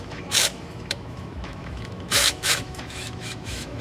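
Hand tools at work unbolting a truck engine's throttle body: three short, sharp bursts of tool noise, one about half a second in and two close together around two and a half seconds in, with a small click between, over a steady low hum.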